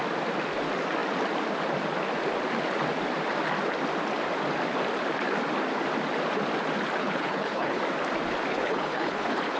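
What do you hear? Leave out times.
River water flowing steadily, an even, unbroken rush.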